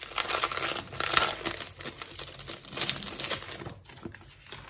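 Clear plastic packaging and paper inserts crinkling and rustling as they are handled, dying down near the end.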